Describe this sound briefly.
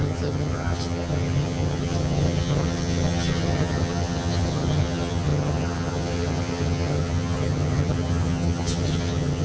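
Busy street ambience.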